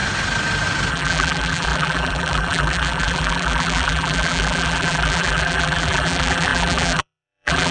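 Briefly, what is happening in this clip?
Engines of parked 4x4 pickups and SUVs idling steadily.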